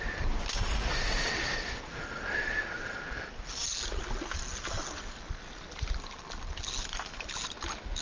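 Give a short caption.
Water of a small stream trickling and sloshing, with louder bursts of noise from time to time and a few sharp clicks.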